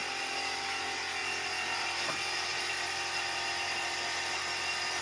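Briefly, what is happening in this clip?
Steady whir of workshop machinery.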